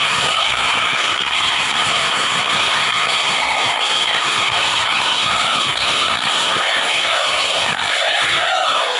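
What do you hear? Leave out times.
Off-road 4x4's engine running: a steady, unbroken drone with a whine running through it.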